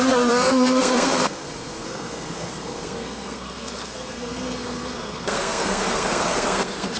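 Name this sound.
honeybees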